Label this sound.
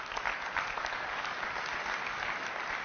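audience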